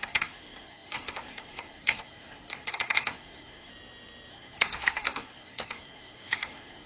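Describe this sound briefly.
Typing on a desktop PC keyboard: short, quick bursts of keystrokes.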